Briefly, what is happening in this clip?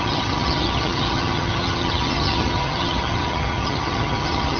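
Many small birds chirping continuously in quick high notes over a steady low mechanical hum.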